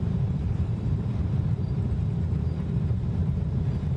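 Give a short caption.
Cabin noise inside a Boeing 777-300 rolling along the runway: a steady, loud low rumble of the jet engines and the wheels on the runway, holding level throughout.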